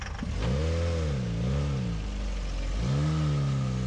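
Jeep Wrangler YJ engine revving up and down several times under throttle as it climbs a loose dirt trail. A thin, steady high whine joins it about three seconds in.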